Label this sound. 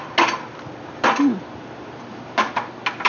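clicks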